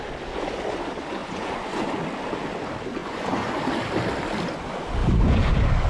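Sea swell sloshing and washing against the rocks at the waterline. From about five seconds in, wind buffets the microphone with a loud low rumble.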